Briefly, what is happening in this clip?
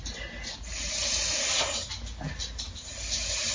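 Breath blown through a drinking straw onto wet acrylic paint.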